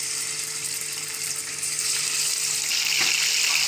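Raw chicken pieces sizzling as they are dropped into hot oil in a frying pan. The sizzle grows louder about two seconds in and again about three seconds in as more pieces go in.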